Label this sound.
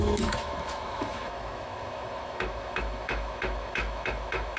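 drill press motor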